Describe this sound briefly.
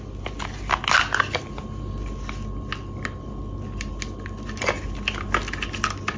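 Clicks and small metallic rattles of a Bersa Thunder 9 Pro CO2 airsoft pistol being handled.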